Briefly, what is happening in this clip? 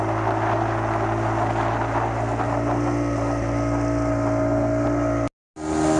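Speedboat engine running steadily at cruising speed, with the rush of water and wind over the hull.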